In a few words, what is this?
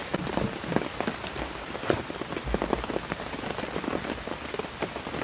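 rain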